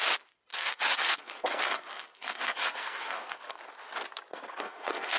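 Rustling and scraping of paper cutout figures and a hand brushing over bedding close to the phone's microphone, in irregular bursts with a brief gap about half a second in.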